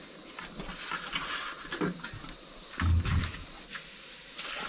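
A few light knocks and clunks of things being handled and set down in a small room, the loudest a dull thump about three seconds in.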